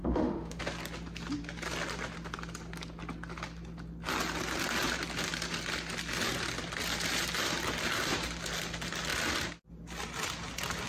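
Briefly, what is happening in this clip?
Thin plastic cereal bag liner crinkling as hands open it and dig through the dry cereal pieces inside.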